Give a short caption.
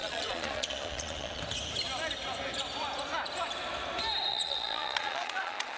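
Basketball game sound in a large echoing gym: a ball bouncing on the hardwood court over and over, with players' and spectators' voices calling out.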